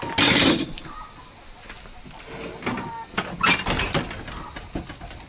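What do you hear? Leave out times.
Steady high-pitched insect chirring in the background, with rustling, crinkling and knocking as a fly net and duct tape are handled on a small stand.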